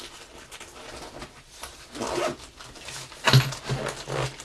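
Zipper on a soft-sided fishing worm bag being pulled closed in a few short rasping strokes, most of them in the second half and the first of those the loudest.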